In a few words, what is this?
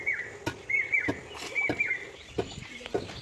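mortar and pestle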